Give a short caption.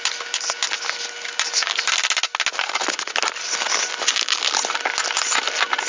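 Vinyl seat cover being handled and pulled over the plywood seat base, crinkling and rustling, with many small clicks and knocks of work on the seat. A faint steady hum runs underneath.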